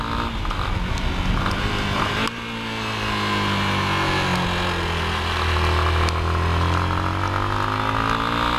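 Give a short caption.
Yamaha Lander 250's single-cylinder four-stroke engine revving under load as the bike is ridden on a wet track.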